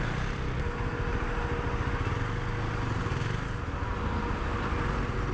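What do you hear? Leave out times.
A KTM Duke 390's single-cylinder engine running steadily at low speed as the motorcycle filters through slow traffic, with a steady hiss over the engine note.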